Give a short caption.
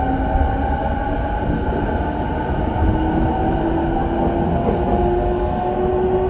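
Inside a JR East E217 series motor car with a Mitsubishi IGBT VVVF inverter, at a station stop.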